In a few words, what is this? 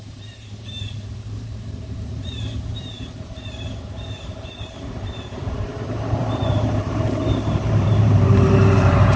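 vehicle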